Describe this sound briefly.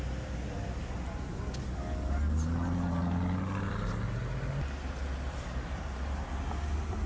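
A Toyota GR Supra's engine accelerating.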